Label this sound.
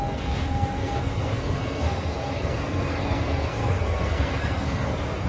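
freight train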